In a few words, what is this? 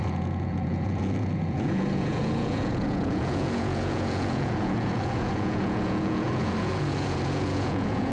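boat engine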